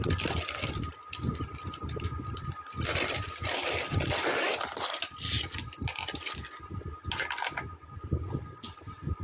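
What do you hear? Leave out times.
Plastic packaging bag crinkling and rustling as a black shower hose and its plastic wall bracket are handled and unwrapped, with small clicks and knocks of the parts; the crinkling swells in a few louder stretches.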